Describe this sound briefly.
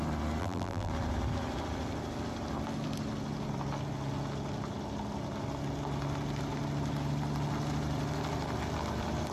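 1954 Kaiser Darrin's Willys six-cylinder engine running as the roadster drives at low speed.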